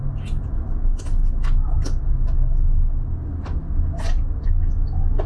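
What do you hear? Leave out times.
Close eating sounds: wet smacking, sucking and chewing clicks as chicken feet in chili sauce are eaten and sauce is sucked off the fingers, over a steady low rumble.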